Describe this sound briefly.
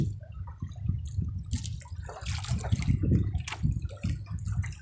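Sea water slapping and sloshing against the side of a small boat, in irregular splashes and knocks.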